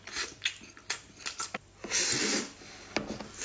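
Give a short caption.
Close-miked eating sounds: irregular wet chewing, biting and mouth clicks.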